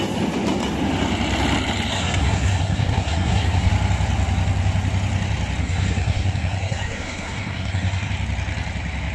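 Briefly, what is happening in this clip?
Freight train of tank wagons and covered goods wagons rolling past, its wheels clattering over the rail joints.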